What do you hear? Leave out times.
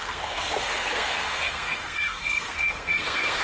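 Waves washing in and out in repeated swells, with songbirds chirping over them.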